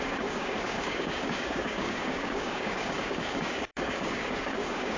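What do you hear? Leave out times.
Dubbed-in sound of a full-size train running, a steady clickety-clack of wheels over the rails.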